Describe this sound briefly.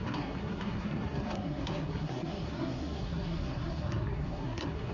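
Heavy diesel earthmoving machine running steadily at work, with a sharp metallic clank or knock now and then.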